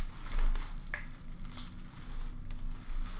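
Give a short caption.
A sealed cardboard trading-card box being opened by hand: its plastic shrink-wrap cut and torn off with crinkling, amid light scrapes and knocks of the box being handled.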